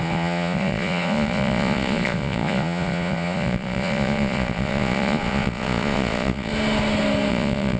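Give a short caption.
Legend car's Yamaha motorcycle engine run hard around a circuit, heard from inside the cockpit. The engine note climbs and falls again and again with the throttle, and cuts sharply a few times before picking up again.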